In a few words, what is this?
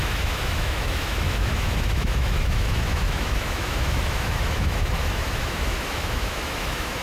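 wind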